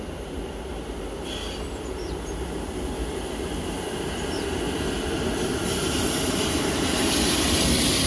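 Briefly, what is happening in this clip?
Class 41 electric locomotive hauling a double-deck coach going past on rails.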